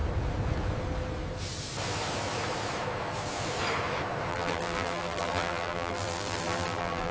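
Factory machinery running. A low rumble gives way about one and a half seconds in to a loud hiss that surges several times, in the manner of compressed air or spraying.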